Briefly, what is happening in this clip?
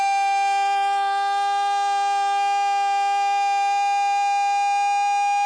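A Brazilian radio football commentator's goal cry.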